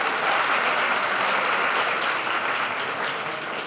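Audience applauding, with many hands clapping together; the applause dies away near the end.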